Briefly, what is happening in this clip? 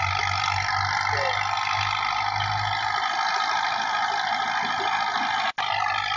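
Belarus 510 tractor's diesel engine running under load while driving a wheat thresher, with the thresher's drum and blower making a loud, steady hum. Underneath is a low throb that pulses unevenly.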